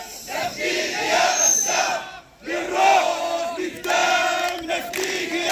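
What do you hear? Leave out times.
A crowd of protesters shouting slogans together in unison, short rhythmic phrases repeated over and over with many voices overlapping.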